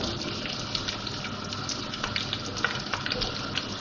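Sliced onions sizzling in hot oil in a pan: a steady hiss with many small crackles.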